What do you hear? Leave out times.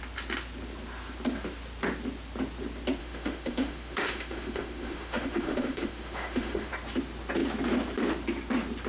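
Irregular clicks, taps and rustles of thin plastic costume parts being handled while small bolts are driven in with a hand screwdriver.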